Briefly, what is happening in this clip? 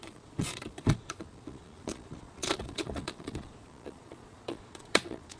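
Scattered plastic clicks and scrapes of a zip tie being threaded through a 3D-printed shoulder ring and pulled snug against the costume torso.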